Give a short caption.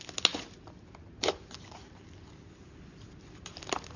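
Hands squeezing, stretching and poking soft pink slime, giving sharp sticky pops and crackles as air pockets in it burst.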